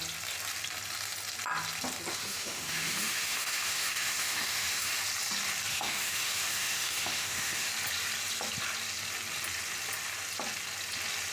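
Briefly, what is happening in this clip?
Chopped onion and garlic sizzling in hot oil in a kadhai, frying toward golden brown.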